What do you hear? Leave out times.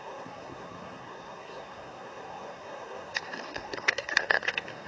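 Steady outdoor hum of distant street traffic and air.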